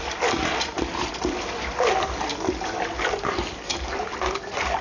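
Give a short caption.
Hands swishing dried omena (Lake Victoria sardines) around in water in a metal pot to wash them: irregular splashing and sloshing.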